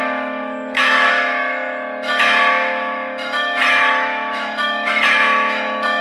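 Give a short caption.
Full peal of four church bells hanging still in an open concrete campanile, struck rather than swung.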